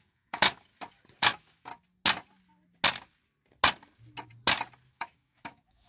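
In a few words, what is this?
wood striking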